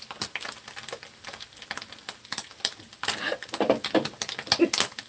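Egg-coated sausage slices frying in hot oil in a frying pan, the oil crackling and spitting in many sharp, irregular pops. The cook puts the heavy spattering down to too much oil in the pan.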